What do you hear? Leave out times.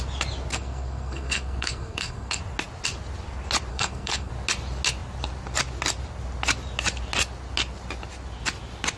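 Kitchen knife shaving and whittling a thin peeled wooden stick, a sharp tick of blade on wood with each stroke.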